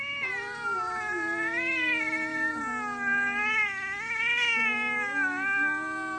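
Orange tabby domestic cat yowling, one long drawn-out call that wavers up and down in pitch.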